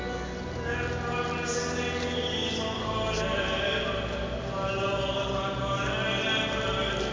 Fragment of a mass in de Cathédrale de Notre Dame (1). Binaural recording.
Paris, France